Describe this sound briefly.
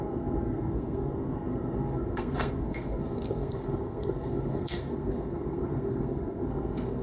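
A few small, sharp clicks from folding knives being handled.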